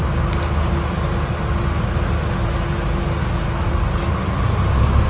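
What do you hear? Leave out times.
Engine of a Scania ADL Enviro400 City double-decker bus running steadily, heard from inside on the upper deck, with a thin steady hum over the low rumble.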